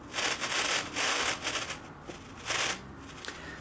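Ghost box, a sweeping spirit-box radio, giving a few short bursts of radio static with quieter gaps between. Its noise filter is set so the static only just breaks through now and then.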